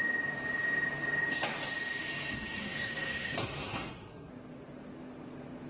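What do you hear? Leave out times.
Stockholm metro C14 car standing at a platform with its doors open, the car's equipment giving a steady low hum.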